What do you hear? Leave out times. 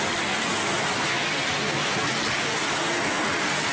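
A car engine running steadily as the car circles on the vertical wall of a wall-of-death pit.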